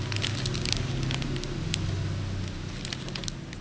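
Crinkling of a foil snack packet being handled, many short crackles, over a steady low rumble like a motor running nearby that eases off near the end.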